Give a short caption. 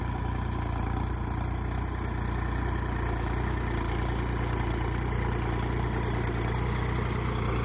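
Mahindra Yuvo Tech+ tractor's diesel engine running under load as its front dozer blade pushes soil.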